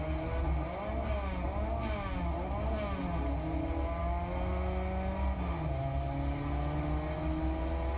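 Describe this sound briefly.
Race car engine heard from inside the stripped, caged cabin, revving up as the car accelerates.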